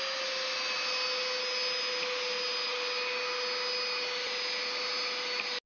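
XREXS cordless handheld vacuum running at full power: a steady high motor whine over rushing air, which cuts off suddenly near the end.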